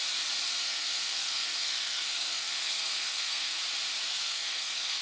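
Aluminium pressure cooker whistling: a loud, steady hiss of steam jetting out under its weight valve, the sign that the cooker has come up to pressure.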